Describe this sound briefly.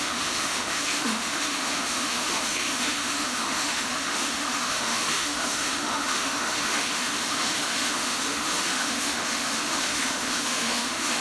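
Water running steadily from a tap, an even hiss with no break.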